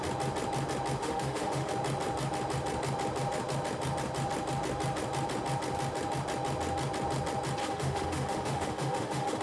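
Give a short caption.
CNY E960 computerised embroidery machine stitching out a design in its hoop: a fast, even needle clatter over a steady motor hum, running without a break.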